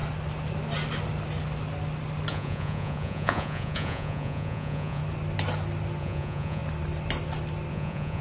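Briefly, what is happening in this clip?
A metal ladle clicking and scraping against an iron kadai as chicken curry is turned, about eight sharp clicks spread through, over a steady low hum.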